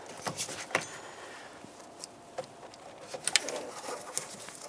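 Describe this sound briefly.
Hand tools and gloved hands working a rubber heater hose off a metal coolant tube: scattered sharp clicks and knocks of metal on metal, with faint rustling between them.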